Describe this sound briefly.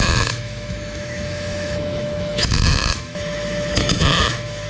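MIG welder tack-welding steel nuts together.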